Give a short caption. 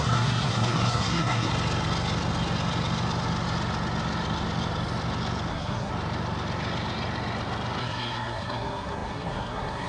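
Union Pacific diesel-electric locomotive running with a steady low drone, fading as it moves away down the track.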